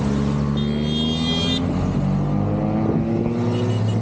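Motorcycles riding past in a continuous stream, engine notes climbing slowly in pitch as they accelerate. A brief high-pitched tone sounds about a second in.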